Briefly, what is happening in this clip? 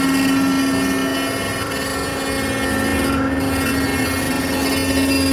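CNC router spindle running at a steady high speed, its bit carving a block of white foam: a constant whine with many overtones that swells and eases slightly in loudness as the cut goes on.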